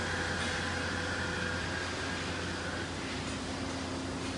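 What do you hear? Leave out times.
Davi CNC folding machine running: a steady low hum.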